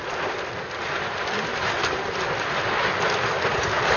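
Wind buffeting the microphone over choppy water, a steady rushing noise with water lapping.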